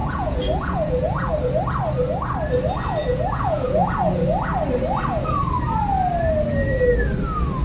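Emergency vehicle sirens: one in a fast yelp, rising and falling about twice a second, which gives way about two-thirds of the way through to a slow wail, with a second siren slowly rising and falling beneath it.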